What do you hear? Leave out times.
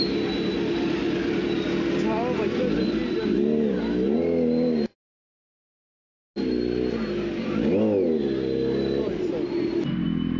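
Kawasaki Z900's inline-four engine idling and being revved in repeated short blips, each rising and falling in pitch, as the bike creeps through a crowd.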